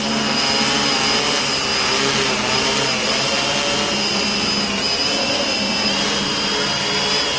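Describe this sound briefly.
Electric quadcopter's motors and propellers whining steadily as it flies low, the pitch wavering slightly as the throttle changes.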